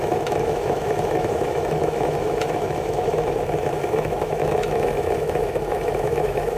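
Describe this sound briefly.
Water and herbs boiling in a glass pot on a hob: a steady bubbling rumble with fine crackles throughout.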